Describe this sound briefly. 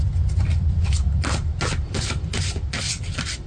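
Tarot deck being shuffled by hand.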